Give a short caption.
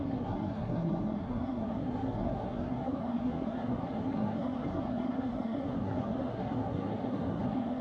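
Steady road noise heard inside a car's cabin on an interstate: a low, even rumble of tyres and engine.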